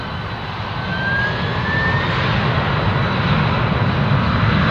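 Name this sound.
jet airliner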